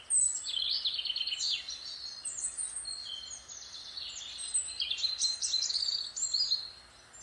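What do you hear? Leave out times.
Songbirds singing in quick chirps and trills, phrase after phrase.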